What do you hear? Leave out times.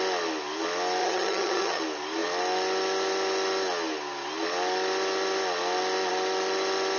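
A motor running with a steady hum.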